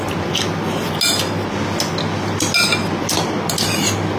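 Metal spoon and fork clinking and scraping against a bowl of rice while eating. There is a sharp clink about a second in, then a handful more in the second half.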